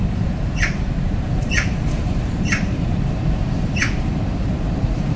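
A small bird chirping short, high notes about once a second, five times, over a low, steady rumble.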